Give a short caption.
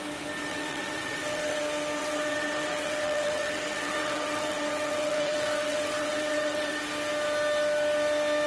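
XQ2165 CNC panel router running, its gantry travelling along the bed: a steady machine whine with several tones, some of them dropping in and out, over a steady rushing noise.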